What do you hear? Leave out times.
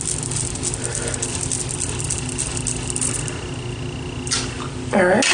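Makeup brush sweeping bronzer across the cheek.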